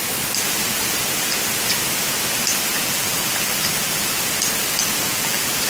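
Metal knitting needles clicking faintly against each other as stitches are knitted: a handful of short, irregular clicks over a quiet background hiss.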